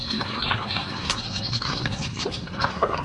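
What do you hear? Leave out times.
Kayak paddle dipping and splashing in lake water stroke after stroke, with water dripping off the blade.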